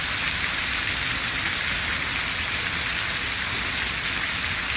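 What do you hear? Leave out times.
Water fountain splashing steadily: a continuous hiss of falling water with a low rumble underneath.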